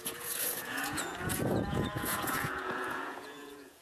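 A cow mooing: one long call of about three seconds, loudest in the middle.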